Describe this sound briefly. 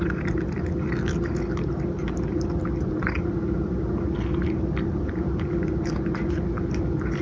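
A cat chewing dried sardines (niboshi): many small, irregular crunches, over a steady low hum.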